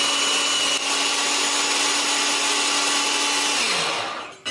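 Electric food chopper's motor running steadily, its blade churning a wet tofu-and-egg batter. About four seconds in it is switched off and winds down with a falling pitch, and a small click follows.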